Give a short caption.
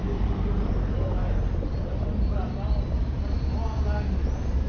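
Street traffic ambience: cars running and passing on a cobbled road over a steady low rumble, with passers-by talking at times.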